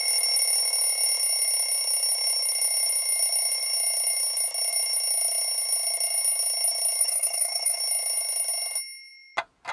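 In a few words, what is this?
alarm clock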